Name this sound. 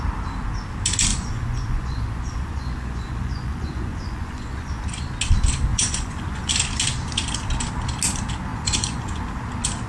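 climbing gear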